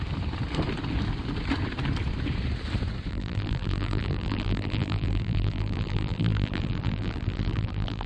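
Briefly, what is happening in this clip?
Wind rushing over an action camera's microphone and mountain-bike tyres rolling over a rough dirt trail, with many small rattles and knocks from the bike.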